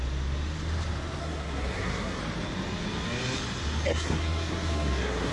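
Cars driving past on the road, then Simson two-stroke mopeds approaching near the end, their engines rising in pitch as they pull up.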